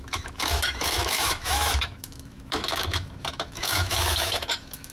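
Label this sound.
cordless drill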